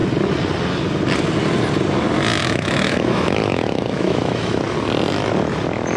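Motorcycle engine running steadily under a rushing noise, with brief louder rushes about one and two and a half seconds in.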